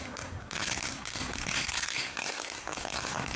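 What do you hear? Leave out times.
Ground fountain firework spraying sparks with dense, rapid crackling that comes in surges, broken by a few brief lulls.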